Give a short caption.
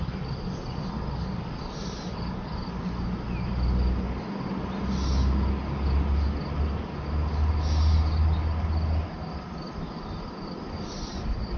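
Steady high-pitched trill of crickets.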